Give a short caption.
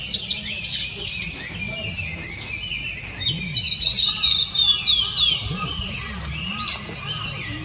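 Male blue-and-white flycatcher singing.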